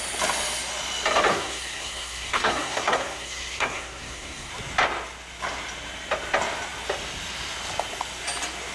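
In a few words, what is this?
steam locomotive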